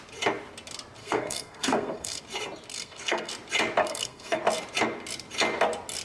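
Ratchet wrench clicking in short, irregular runs as it backs off an already-loosened nut on the exhaust downpipe flange through a flexible extension, with metal tool clinks.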